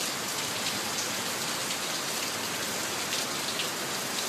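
Steady rain falling on a wet tiled floor: an even hiss with a few sharper drop ticks.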